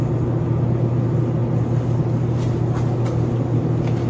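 A steady low hum with a fainter steady tone above it, and a few faint soft clicks about halfway through.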